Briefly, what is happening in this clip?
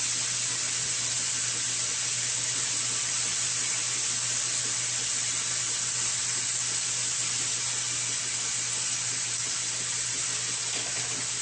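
Seasoned oxtail pieces searing on a cast-iron griddle: a steady sizzle and hiss.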